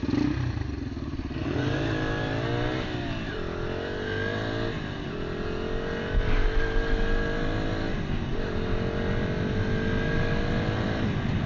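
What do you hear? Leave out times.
Honda dirt bike's single-cylinder four-stroke engine accelerating hard through the gears. The revs climb and drop back at each upshift.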